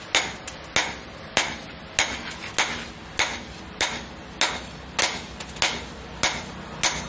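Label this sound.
hammer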